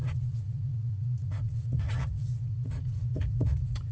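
Felt-tip marker drawing on paper in a few separate strokes: a longer stroke about two seconds in and two short tick strokes near the end, over a steady low hum.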